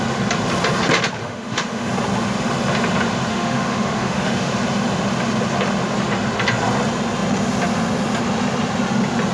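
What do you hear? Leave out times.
Diesel engines of JCB 3DX backhoe loaders running steadily as the machines dig.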